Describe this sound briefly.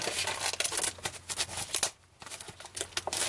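Plastic shrink wrap on a cardboard box crinkling and tearing as it is pulled off, in irregular rustling bursts with a few sharp snaps.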